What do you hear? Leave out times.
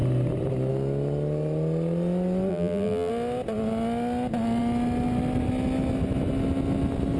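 BMW S1000RR inline-four superstock race engine at racing revs, heard close up from the bike.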